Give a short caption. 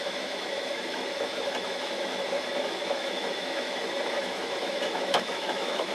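Drill press driven by an automatic washing-machine motor at low speed, a 16 mm twist drill cutting into steel plate: steady motor whine under the grinding, crackling cut of the bit as the steel chips curl off. The motor is labouring under the load at these low revs but holding its speed.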